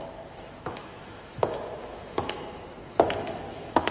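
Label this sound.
footsteps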